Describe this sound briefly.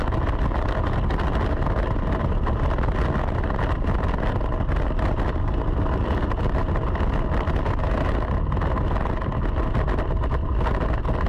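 Go-kart engine running hard, heard loud and close from a microphone on the moving kart. It holds a fairly even note over a heavy low rumble.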